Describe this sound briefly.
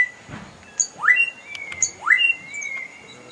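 Wild birds calling in tropical forest: a run of short whistled notes, each sliding upward.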